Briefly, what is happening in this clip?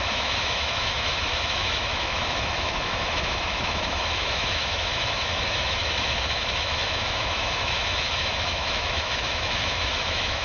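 Freefall wind rushing past a helmet-mounted camera's microphone: a steady, loud buffeting with a heavy low rumble under a broad hiss.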